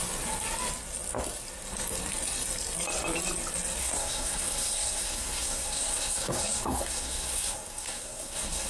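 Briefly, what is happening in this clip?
Thick slab of pork belly sizzling on a charcoal-heated cast-iron grill plate, a steady frying hiss with a few sharp clicks scattered through it.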